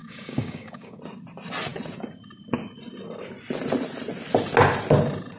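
Cardboard smartphone box being handled and turned over: soft rustling and scraping of the card, with two sharp taps close together about four and a half seconds in.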